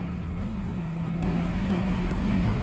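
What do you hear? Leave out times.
John Deere 4100 compact tractor's three-cylinder diesel engine running steadily as the tractor is driven.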